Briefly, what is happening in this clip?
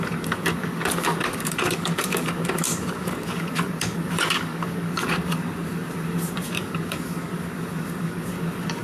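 Irregular light clicks and knocks of plastic parts in an opened Epson L3110 printer as hands work its pickup roller shaft and gears, over a steady low hum.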